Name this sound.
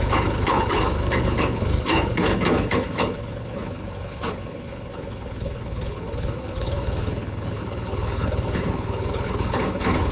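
diesel engine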